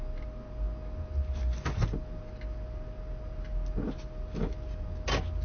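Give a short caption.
Scattered light clicks and taps of tweezers and a soldering iron being handled on a circuit board.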